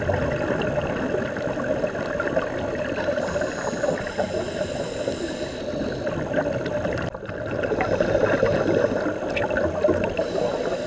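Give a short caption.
Muffled underwater noise through a dive camera housing.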